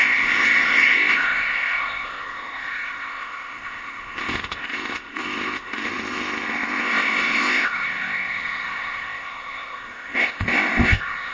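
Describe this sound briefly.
Kawasaki KX100 dirt bike's two-stroke single-cylinder engine revving hard and climbing through the gears, its pitch rising again and again as each gear winds out.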